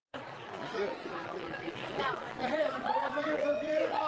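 Several people talking over each other, starting abruptly after a brief moment of dead silence.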